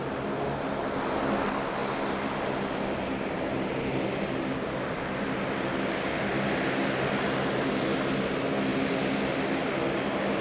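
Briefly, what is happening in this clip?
Twin turboprop engines (General Electric CT7) of a US Coast Guard HC-144 Ocean Sentry (CASA CN-235) running at taxi power: a loud, steady propeller drone over a turbine hiss.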